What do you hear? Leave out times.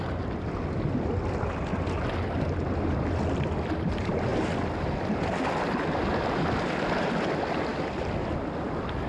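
Whitewater rushing and splashing around a kayak running class II rapids, with wind buffeting the microphone and the splash of paddle strokes.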